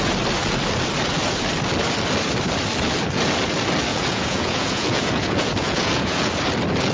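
Typhoon wind driving heavy rain, a loud steady rush of noise with the gale buffeting the microphone.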